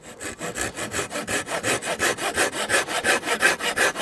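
Tajima G-Saw 240 folding saw, a Japanese pull-cut blade with triple-ground teeth, sawing through wood in quick, even strokes that start a moment in and keep a steady rhythm.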